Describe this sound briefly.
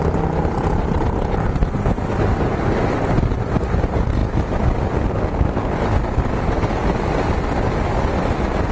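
Wind rushing and buffeting over the microphone of a moving Yamaha sport motorcycle, with its engine and the surrounding traffic underneath, loud and steady throughout.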